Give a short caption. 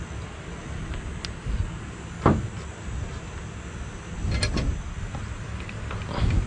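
Scattered knocks and clicks of a C-clamp being set on metal brackets over timber.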